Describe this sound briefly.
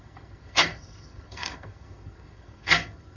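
Tile adhesive being worked with a spatula.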